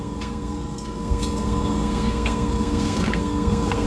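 Person chewing a mouthful of T-bone steak close to the microphone: soft wet mouth clicks and smacks now and then, over a steady hum.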